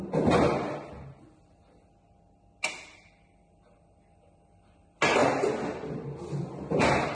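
Pool shot: a sharp click of cue and ball about two and a half seconds in. Then two billiard balls drop into pockets one after the other, each setting off a loud rumble as it rolls through the table's ball-return channel.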